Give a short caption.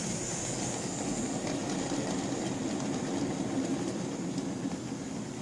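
Hornby OO gauge Class Q1 model locomotive and its goods vans running along model track: a steady rumble from the electric motor and the wheels on the rails.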